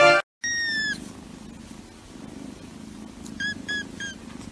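Young kitten mewing: one high-pitched mew that falls slightly in pitch, then three short mews in quick succession about three and a half seconds in.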